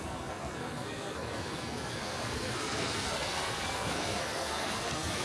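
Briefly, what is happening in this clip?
Ocean surf breaking on a rocky shore: a steady rushing wash of waves.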